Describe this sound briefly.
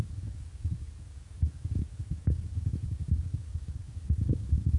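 Low, irregular thumps and rumble of handling noise on the camera's microphone.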